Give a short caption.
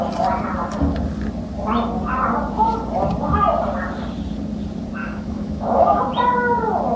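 Ducklings calling softly, a handful of short calls scattered through.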